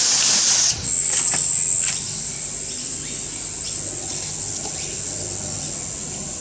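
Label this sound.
spray gun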